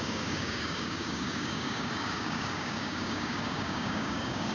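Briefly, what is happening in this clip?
T-2 Buckeye jet trainer taxiing.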